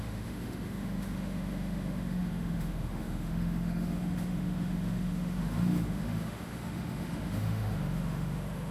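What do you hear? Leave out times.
A car engine running, a steady low rumble whose pitch shifts a little now and then.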